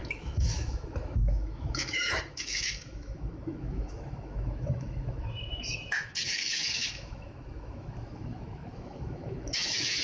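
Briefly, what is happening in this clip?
Handling noise from a frosted cake on a cardboard cake board being lifted and moved by hand: irregular bursts of quick scrapes, rustles and clicks, with a low rumble between them.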